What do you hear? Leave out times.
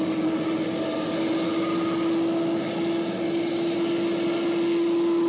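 Boeing 777-300ER's GE90 turbofan engines running, a steady jet drone carrying one strong constant tone.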